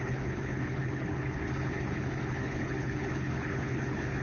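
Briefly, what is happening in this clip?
An engine idling steadily, a low even hum that holds the same pitch and level throughout.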